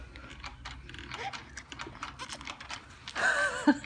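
A five-month-old baby gumming a rice cracker: small wet clicks and smacks, then a short high-pitched squeal from the baby about three seconds in.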